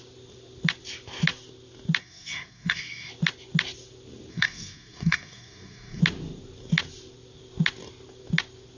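A run of about a dozen sharp, short clicks, coming irregularly every half second to a second, over a faint steady hum.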